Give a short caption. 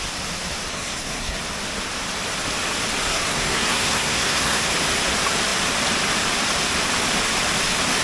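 A narrow waterfall pouring down a rock face into a pool.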